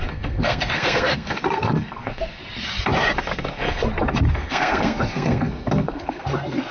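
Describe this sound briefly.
Irregular bursts of rustling noise and short knocks aboard a small open fishing boat at sea.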